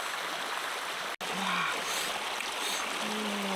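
Shallow mountain stream rushing steadily over rocks. A man's voice twice gives a short falling vocal sound, once just after a momentary dropout a little under halfway through and again near the end.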